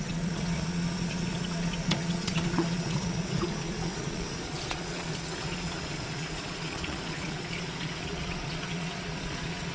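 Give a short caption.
Bathroom faucet running a thin stream into the sink basin, a steady splashing with a few faint clicks along the way.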